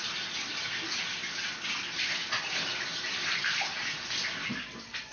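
Kitchen tap running as hands are washed under the stream, a steady splashing that stops about four and a half seconds in. A single sharp knock follows just after.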